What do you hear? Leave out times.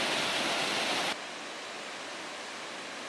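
Steady rushing of a mountain stream tumbling over rocks.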